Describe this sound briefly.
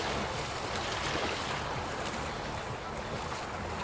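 Wind buffeting the microphone over the steady rush of a shallow creek.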